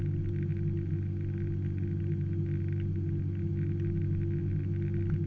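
Motor of an Alweld aluminium boat running at a steady cruising speed, a constant low drone, with water hissing and splashing along the hull.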